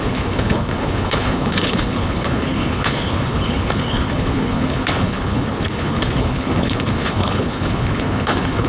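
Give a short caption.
Firewood being chopped.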